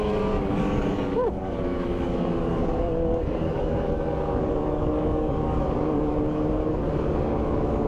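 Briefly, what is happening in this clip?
Motorcycle engine accelerating while riding, with low wind rumble on the microphone.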